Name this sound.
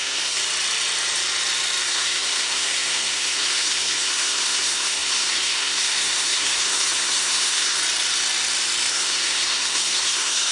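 hedge trimmer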